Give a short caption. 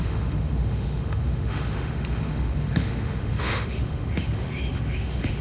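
Steady low outdoor rumble.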